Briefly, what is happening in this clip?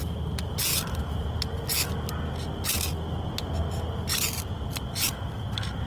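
Knife blade scraping in sharp, irregular strokes against a bundle of bark tinder and kindling while lighting a fire.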